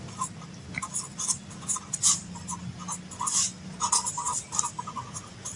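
Felt-tip marker pen writing on paper: faint, short strokes in quick, irregular succession as a line of words is written.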